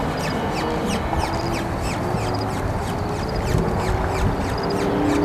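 Birds chirping: a quick run of short, downward-sweeping high chirps, several a second, with a faint low steady drone underneath.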